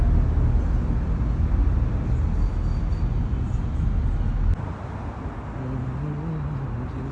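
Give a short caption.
Street traffic noise from passing road vehicles.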